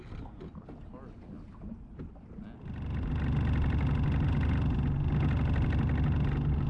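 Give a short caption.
A small boat's motor running steadily with the boat underway.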